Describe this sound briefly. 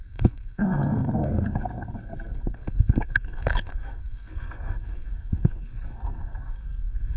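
Underwater sound picked up by an action camera during a freedive: a steady, muffled low rumble of water with scattered clicks and knocks.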